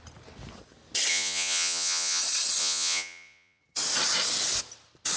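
Compressed-air blow gun fired in three blasts of hiss, the first about two seconds long and the next two shorter, blowing packed dirt out of the threaded bolt holes in a tractor PTO housing.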